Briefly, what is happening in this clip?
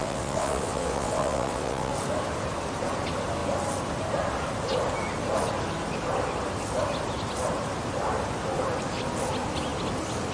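Rural village summer ambience: a steady outdoor hiss with scattered short bird chirps and faint distant animal calls.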